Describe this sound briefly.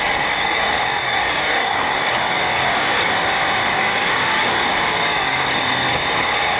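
Sprint car V8 engine running at racing speed, heard from inside the cockpit: a loud, steady drone with little change in pitch.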